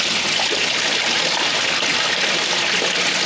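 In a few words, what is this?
running water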